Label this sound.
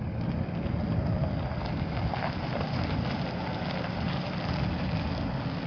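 truck engine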